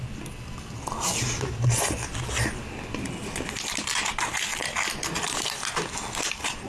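A bite and chewing on a chocolate-coated treat, then the gold foil wrapper of the next one crinkling and crackling as it is peeled open, with dense crisp crackles from about three seconds in.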